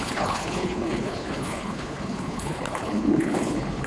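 A few faint, sparse clicks of table tennis balls against bats and tables over the steady murmur of a busy sports hall.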